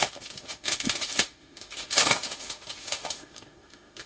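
Foil wrapper of a 2020 Bowman baseball card pack crinkling and tearing as it is peeled open and the cards are pulled out, in four short rustling bursts about a second apart that die away near the end.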